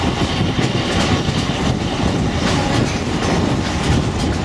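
Narrow-gauge train running along the track, heard from its open-air upper deck: a steady rumbling running noise of the car on the rails.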